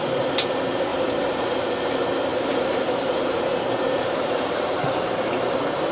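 Steady machinery noise of a steam-turbine frigate's engineering plant, an even din with a constant hum, heard from inside the engineering control station. A single sharp click comes about half a second in.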